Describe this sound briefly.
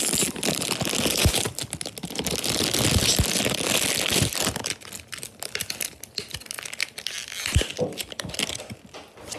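Foil toy packet being crinkled and torn open: a few soft handling noises.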